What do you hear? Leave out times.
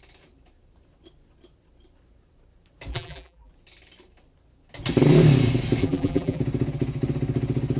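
A 2004 Honda CRF250R's single-cylinder four-stroke engine being kick-started.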